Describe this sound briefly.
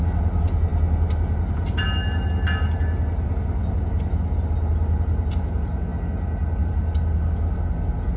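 Diesel locomotives running past at low speed: a steady deep engine rumble with clicks from the wheels over rail joints.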